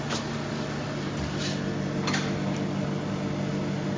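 A steady low hum with a few short faint clicks.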